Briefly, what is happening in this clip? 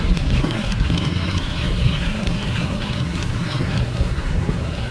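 Tongsheng TSDZ2 mid-drive e-bike motor pulling up a dirt climb with a thin steady whine, under wind rumble on the microphone and tyre crackle over loose gravel.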